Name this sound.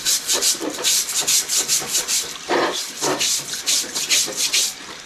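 rag scrubbing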